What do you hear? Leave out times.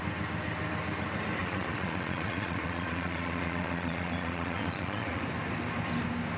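Blue Tiger diesel-electric locomotive's 16-cylinder diesel engine pulling away under load: a loud, steady drone with an even, fast throb, alongside a whistle.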